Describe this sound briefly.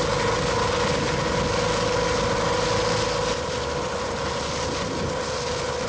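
Hydroseeder's engine and pump running steadily while mulch slurry is sprayed from the hose, a constant droning hum.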